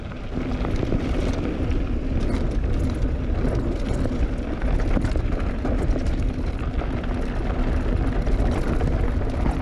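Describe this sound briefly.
Wind buffeting the microphone of a mountain bike descending a loose dirt trail, with the tyres crunching over gravel and the bike rattling.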